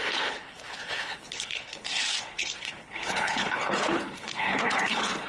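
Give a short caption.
Heavy iron chains rattling and scraping over a stone coffin lid as hands pull them loose, in a string of uneven clinks and drags.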